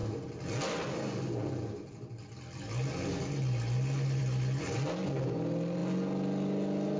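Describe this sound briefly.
Mazzanti Evantra's 7.0-litre V8 idling while parked and being revved over and over. Throttle blips rise and fall from a steady idle.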